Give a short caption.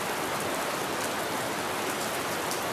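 Steady rain on a window.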